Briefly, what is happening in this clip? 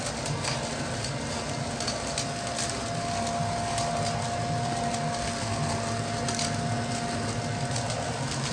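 Toro Ultra electric blower vac running in vacuum mode, its motor giving a steady whine while dry leaves and twigs are sucked up the tube and shredded by the impeller, with many sharp crackles and clicks.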